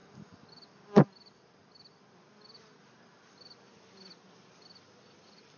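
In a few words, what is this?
cricket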